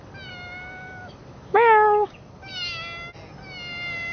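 Domestic cat meowing four times. The second meow is short and the loudest, and the last is long and drawn out.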